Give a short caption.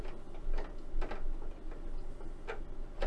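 Irregular light clicks and ticks of a hand tool working at the mounting screws of the Apple Lisa's CRT, over a faint low hum.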